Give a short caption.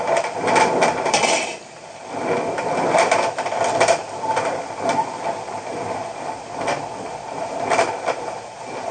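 Hands and a small tool scraping and smoothing the wall of a soft clay pot.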